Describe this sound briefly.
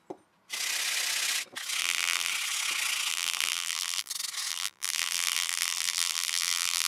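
Rust being scrubbed by hand off an old iron hatchet head.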